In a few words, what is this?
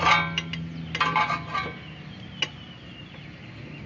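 wrench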